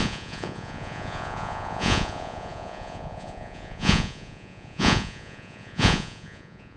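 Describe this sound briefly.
Sound-designed rhythm of heavy thumps, like a steam locomotive starting to chug.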